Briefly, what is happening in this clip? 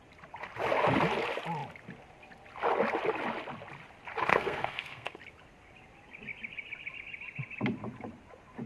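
Water splashing and sloshing beside a small wooden boat as a set fishing line is hauled in by hand.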